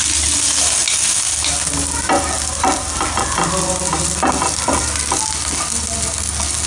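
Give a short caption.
Sliced onions and cumin seeds sizzling in hot oil in a nonstick pan, stirred with a wooden spatula, with scattered pops and scraping taps of the spatula on the pan.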